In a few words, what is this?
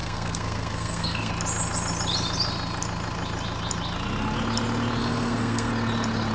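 engine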